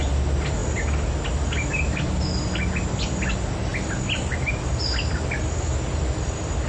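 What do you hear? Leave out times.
Bulbul (merbah lekir) calling: scattered bursts of short, sharp chips.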